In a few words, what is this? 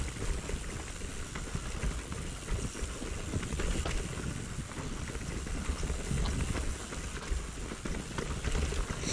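mountain bike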